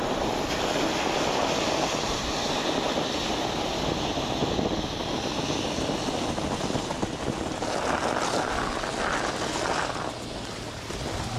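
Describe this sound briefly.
Wind rushing over the action camera's microphone while riding a dual-motor fat-tire e-bike through snow, with steady rolling noise.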